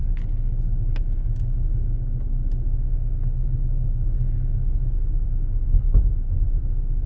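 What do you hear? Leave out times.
Steady low rumble of a car heard from inside the cabin.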